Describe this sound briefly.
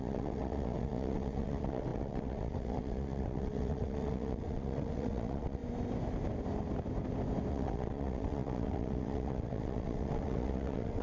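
Kawasaki ZX-6R inline-four sport bike running at road speed under heavy wind buffeting on the microphone; the engine note climbs slowly and steps to a new pitch several times as the gears change.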